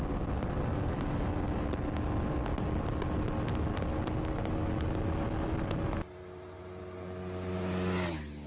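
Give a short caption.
Bajaj Dominar 400's single-cylinder engine at full throttle heard from the bike, under heavy wind noise.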